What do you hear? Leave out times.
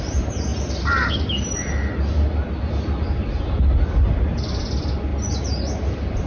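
Outdoor birdsong: small birds chirping and trilling high up throughout.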